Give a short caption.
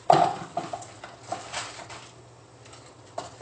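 Kitchen handling sounds.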